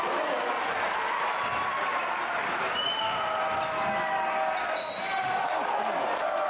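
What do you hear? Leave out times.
A basketball being dribbled and bouncing on a hardwood court in a large gym, under the constant chatter of a crowd of spectators.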